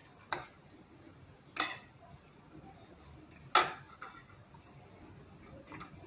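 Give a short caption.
Scattered light clicks and clinks of a metal spoon against kitchen bowls, about four distinct ones.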